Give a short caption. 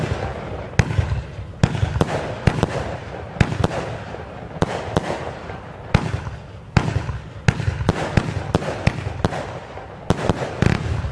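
Vulcan 'Bloody Red' consumer fireworks cake firing a long string of shots. Each shot is a sharp bang as a star shell bursts.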